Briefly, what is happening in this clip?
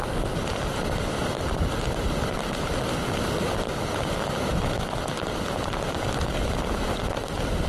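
Heavy typhoon rain pouring down: a dense, steady hiss thick with crackling drops.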